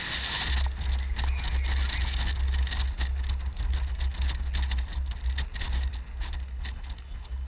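Armoured Humvee driving, heard from its open roof hatch: a steady low rumble of the moving vehicle and wind on the microphone, louder from about half a second in, with frequent small knocks and rattles.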